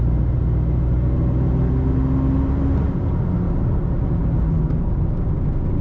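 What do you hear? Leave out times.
Toyota GR Yaris's turbocharged 1.6-litre three-cylinder engine heard from inside the cabin, running steadily under road and tyre noise on the freshly dyno-tuned car. The engine note rises several times as the car accelerates.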